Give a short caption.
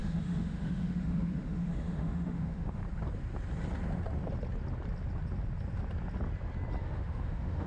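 Wind rushing over a bike-mounted action camera's microphone at racing speed, with tyres hissing on the wet road.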